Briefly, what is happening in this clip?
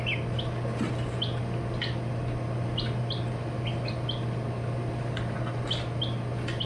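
Baby chicks and ducklings peeping softly: frequent short, high peeps at an irregular pace, over a steady low hum.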